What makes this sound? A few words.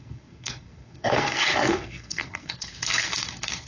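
foil wrapper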